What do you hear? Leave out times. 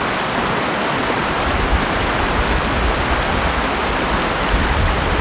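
A stream of running water rushing steadily.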